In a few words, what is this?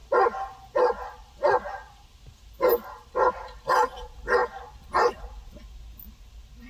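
dog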